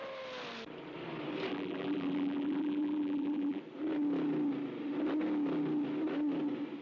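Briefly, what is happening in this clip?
Race car engine running at speed on a film soundtrack.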